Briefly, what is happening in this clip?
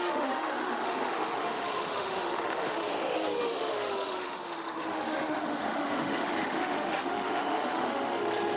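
A pack of short-track stock cars' V8 engines racing together, several engine notes overlapping.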